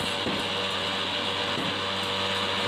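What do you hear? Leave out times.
Hydraulic hollow concrete block machine running with a steady motor hum.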